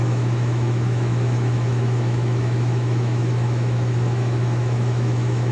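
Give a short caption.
Steady low electrical hum with an even hiss over it, unchanging throughout, from a running household appliance.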